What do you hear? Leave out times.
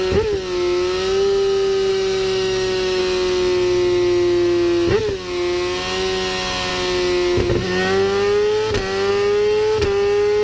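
Race-kitted BMW S1000RR inline-four with a full Akrapovic exhaust revving hard on a rear-wheel dyno. The revs climb fast through the gears.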